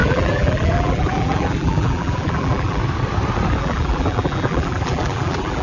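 Motor traffic with wind rumbling on the microphone. A vehicle's whine dips in pitch right at the start, then climbs slowly over the next few seconds.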